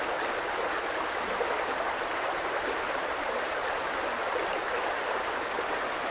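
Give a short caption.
Creek water flowing, a steady, even rush without breaks.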